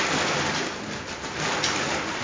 Berlin Kreuzberg Schlesische Str. - pediatrist
at the pediatrist, waiting room ambience
(tech note: olympus ls-5)